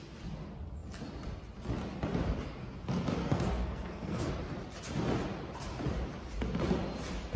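Irregular thuds and scuffs of a dancer's feet and body moving on a wooden floor, with the loudest thump near the end.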